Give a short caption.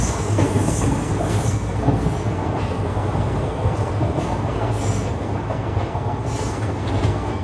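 Indian Railways express train running along the track, heard from aboard a passenger coach: a steady loud rumble of wheels on rail with knocks over the rail joints and frequent short, high wheel squeals.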